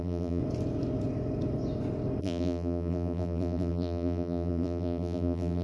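Steady low background hum with a faint steady tone in it, and faint irregular ticks over the top.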